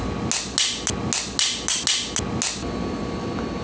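A run of about nine sharp, crisp clicks, roughly four a second, from about half a second in until near three seconds, as if a small hand-turned mechanism were being worked.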